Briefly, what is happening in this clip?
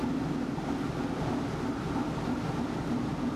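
Diesel engine of a push boat running steadily under power, with its propeller churning the water in the lock chamber. A loud, even drone that does not change.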